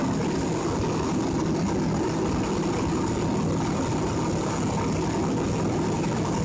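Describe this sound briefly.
Light aircraft's engine and propeller running steadily in flight, heard loud from inside the cockpit.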